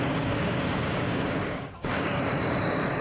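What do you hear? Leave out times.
Hot-air balloon's propane burner firing overhead in long blasts, heating the air in the envelope.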